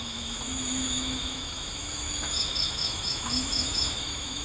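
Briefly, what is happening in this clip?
Night ambience of crickets.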